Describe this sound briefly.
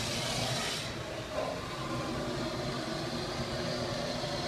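Touchless car wash machinery heard from inside the car.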